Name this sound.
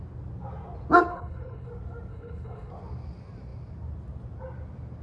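dog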